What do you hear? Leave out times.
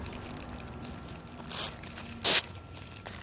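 Short hisses of an aerosol can of nonstick cooking spray being sprayed in quick bursts.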